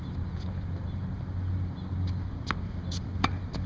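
A tennis ball bouncing on a hard court and then struck with a racquet on a backhand: two sharp knocks about three-quarters of a second apart, the hit louder than the bounce, over a steady low rumble.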